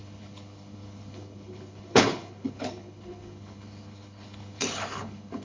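Metal spatula scraping and knocking against a black iron kadai as a simmering curry is stirred. There is a sharp scrape about two seconds in, a lighter knock just after, and a longer scrape near the end.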